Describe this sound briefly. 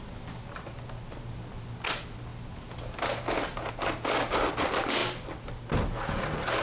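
Nerf Mega Centurion spring-powered dart blaster firing.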